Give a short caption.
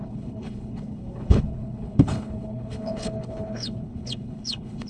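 Newly hatched chick peeping.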